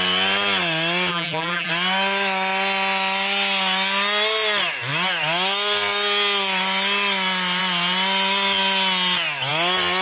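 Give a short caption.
Old two-stroke chainsaw running at full throttle cutting into a tree, its pitch sagging and recovering as the chain loads up in the wood.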